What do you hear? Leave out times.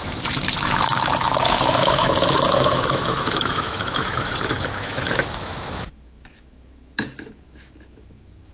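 A steady sizzling hiss from a steaming toy cooking pot.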